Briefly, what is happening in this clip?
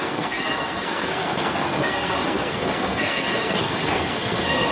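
Replica 1860s-style 4-4-0 American-type steam locomotive working hard, with a loud steam hiss over its exhaust beat and a bell ringing at a steady pace.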